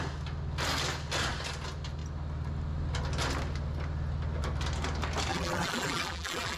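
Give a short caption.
Steel transport chain clanking and rattling against an aluminium flatbed trailer deck as it is gathered up and lifted by hand, with a steady low hum underneath.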